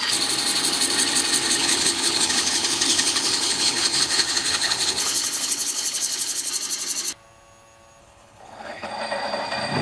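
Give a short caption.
Bowl gouge cutting a spinning green elm bowl blank on a wood lathe.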